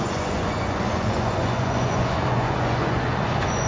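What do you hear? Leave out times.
Steady rumble of vehicle and rail traffic beside a railway line.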